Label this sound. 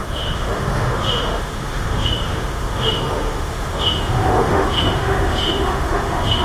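bird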